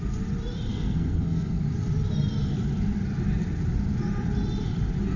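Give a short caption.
A steady low rumble.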